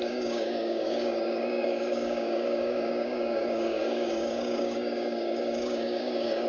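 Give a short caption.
Scale RC Kobelco excavator's drive running with a steady mechanical hum as its bucket digs into soil.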